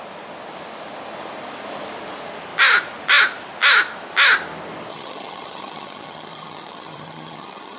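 A crow calling four harsh caws in a quick, evenly spaced series, each short and about half a second apart, a little past the middle.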